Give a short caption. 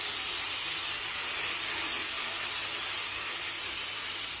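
Grated coconut and thick palm fruit pulp sizzling in ghee in a non-stick frying pan while a silicone spatula stirs them together.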